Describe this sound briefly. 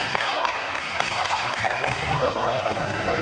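Indoor basketball game: a basketball bouncing on a hardwood court, with players calling out to each other, echoing in a large sports hall.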